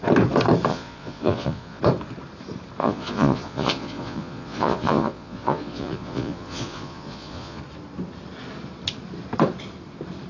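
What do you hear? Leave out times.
Irregular knocks, clunks and scrapes of a slideout motor being worked out of its aluminium housing by hand, with sharp clicks of metal and plastic parts knocking together.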